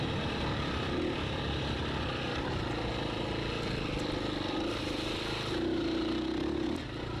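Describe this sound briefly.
2017 KTM 350 EXC-F's single-cylinder four-stroke engine running as the dirt bike is ridden.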